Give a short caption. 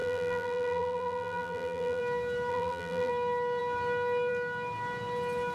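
Model 508 rotating outdoor warning siren sounding its steady wail test signal on one held pitch, growing louder and fainter as the rotating head sweeps past.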